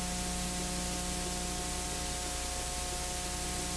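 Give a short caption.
Steady electrical hum with a layer of hiss: the background noise of a silent film transfer.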